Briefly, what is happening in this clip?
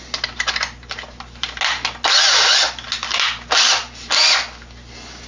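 DeWalt cordless drill boring into steel railroad iron with a reground drill bit, cutting a rounded pocket.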